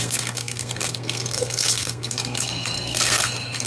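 Foil wrapper of a 2021 Topps Series 1 baseball card pack crinkling and tearing as it is ripped open by hand: a string of quick, irregular crackles.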